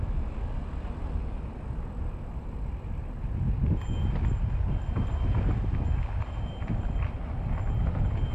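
Wind rushing over the camera microphone as an electric mountain bike rolls down a dirt and gravel trail, with tyres crunching over loose stones and the bike rattling in scattered clicks. A faint, steady high whine joins about three and a half seconds in and fades out near the end.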